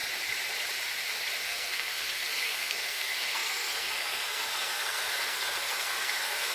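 Small waterfall cascading down a rocky face: a steady, even rush of falling water.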